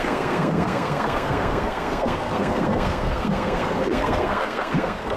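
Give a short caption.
Fast tidal current rushing and small waves breaking and splashing around a kayak, with wind buffeting the microphone. The water noise surges and eases unevenly throughout.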